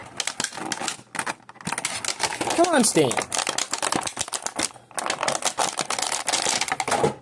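Stiff clear plastic blister packaging crackling and clicking rapidly as a figure is worked out of it by hand, in spells broken by brief pauses. A short vocal sound about two and a half seconds in.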